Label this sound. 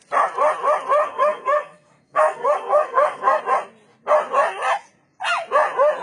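dog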